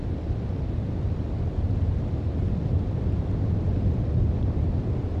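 Wind buffeting an outdoor camera's microphone: a low, unsteady rumble that swells and eases.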